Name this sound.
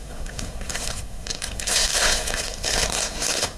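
card pack wrapper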